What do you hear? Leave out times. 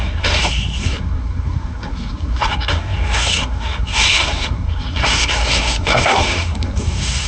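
Pages of a large oversized hardcover book turned one after another by hand: brief paper swishes and rustles, several of them with a sharp snap as a heavy page flips over, over a low steady hum.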